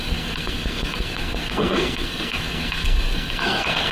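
Handling noise from a plush toy being turned in the hands close to the microphone: scattered light clicks and brief soft rustles, with a louder rustle near the end.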